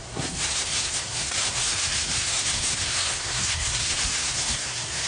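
A crumpled plastic bag rubbed over a horse's neck and mane, a continuous crinkling rustle flecked with brief crackles.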